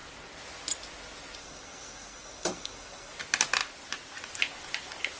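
Light, scattered clicks and ticks of a hand screwdriver and small screws on the sheet-metal back cover of an LCD panel, as screws are put back in. A single click comes early, a sharper one near the middle, and a run of quick clicks in the second half.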